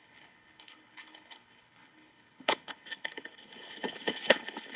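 Glitter being shaken and tapped out of a small plastic container into slime: a fast, irregular run of sharp clicks and taps starting about two and a half seconds in, after a few faint ticks.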